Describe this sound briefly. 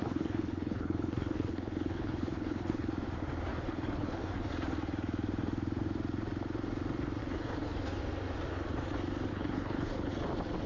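Motorcycle engine running at a steady speed while riding, an even drone that holds without change.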